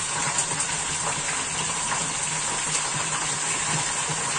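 Potatoes frying in a pan: a steady sizzling hiss with a few faint crackles.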